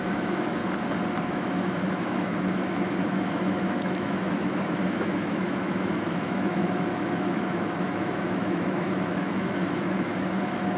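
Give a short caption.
Steady cabin noise inside a Boeing 777-200ER taxiing on the ground: the engines at idle thrust give an even hum under the hiss of the cabin air, with a faint steady whine that fades in and out.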